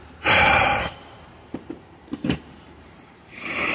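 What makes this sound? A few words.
breathing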